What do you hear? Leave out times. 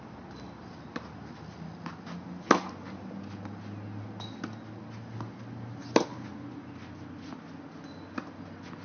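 Tennis balls struck by racquets in a baseline rally.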